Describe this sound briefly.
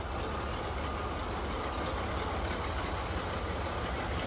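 Class 46 diesel locomotive 46 034, with its Sulzer 12-cylinder engine, working a 40-wagon freight down the Lickey Incline with the wagon brakes pinned for the descent. A steady low rumble of engine and rolling wagons grows gradually louder as the train comes nearer.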